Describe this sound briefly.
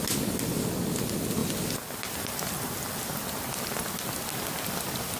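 Wood campfire crackling, with scattered sharp pops at irregular intervals, over faint outdoor background noise.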